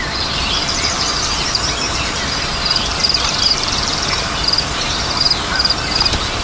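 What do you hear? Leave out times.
Dawn chorus: several songbirds singing at once, overlapping trills and warbled phrases, with a high repeated note running underneath.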